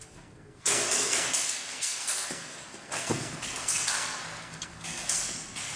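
Scuffing, crunching footsteps and scrambling over rubble and concrete, with clothing and gear rustling close to the microphone. It starts suddenly about a second in and comes in irregular surges, about one every half second.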